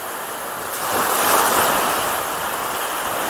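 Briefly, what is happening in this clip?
Small Gulf of Mexico waves breaking and washing up a sandy beach at the water's edge.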